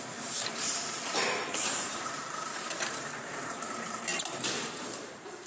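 Roll forming machine for solar water heater frame brackets running, a metal strip passing through its forming rollers: a steady mechanical noise broken by irregular metallic knocks.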